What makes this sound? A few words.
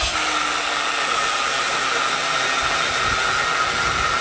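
angle grinder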